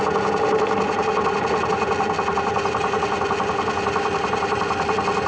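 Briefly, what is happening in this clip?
Drill press running and drilling through a thin metal plate.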